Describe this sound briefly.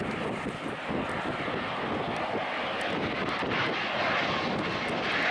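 Boeing 777-200 jet engines on a landing approach.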